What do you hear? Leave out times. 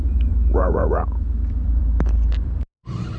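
A steady low rumble on the microphone, with a few sharp clicks and a brief vocal sound.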